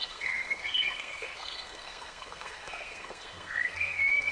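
Stream-like water ambience with several high whistled calls over it, some gliding upward.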